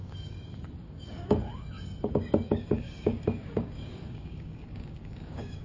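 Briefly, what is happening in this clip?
Domestic cat chewing and crunching a shrew's body.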